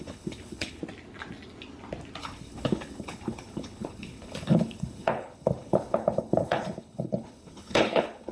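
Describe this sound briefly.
A Great Dane gnawing a raw deer shank bone: irregular clicks and crunches of teeth on bone.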